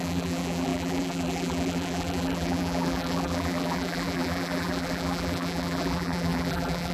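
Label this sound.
stream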